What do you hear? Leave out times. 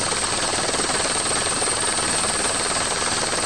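Helicopter engine and rotor noise, a steady unbroken drone with a thin high whine.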